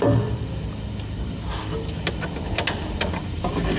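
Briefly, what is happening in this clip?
Hand-tool work on a car's underside: a wrench and fingers on bolts, heat shields and pipes give scattered metallic clicks, scrapes and rattles.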